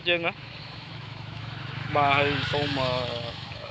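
A motorcycle engine running close by, a low steady hum that grows louder through the middle and eases off near the end, under people talking.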